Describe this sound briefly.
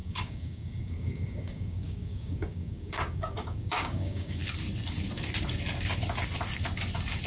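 Scattered clicks and knocks of a hand tool and parts against the opened projector's metal and plastic chassis as parts are set back into position, about seven in all.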